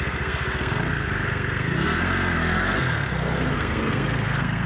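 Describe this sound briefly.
Beta 200RR two-stroke enduro motorcycle engine being ridden.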